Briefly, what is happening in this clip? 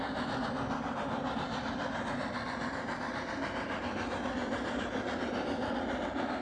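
Snowdon Mountain Railway steam rack locomotive, No. 2 'Enid', working steadily as it pushes its single carriage along the rack line, with a continuous run of exhaust and running-gear noise that grows a little louder as it comes closer.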